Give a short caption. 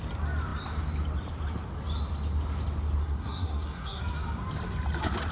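Birds calling outdoors: faint high chirps.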